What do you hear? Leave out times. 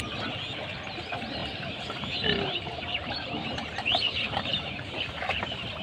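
A herd of pigs grunting and squealing, with short calls scattered irregularly throughout.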